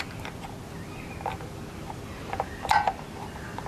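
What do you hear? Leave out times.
Small metal and plastic parts of a two-stroke engine's recoil starter being handled and fitted by hand: scattered clicks and taps.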